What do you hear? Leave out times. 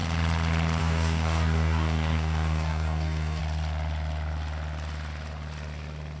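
Single-engine light planes' piston engines and propellers.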